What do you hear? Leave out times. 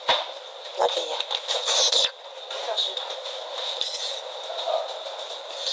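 Thick honey sauce being poured over braised meat: scattered soft clicks and wet, sticky sounds over a steady hiss and a faint high whine.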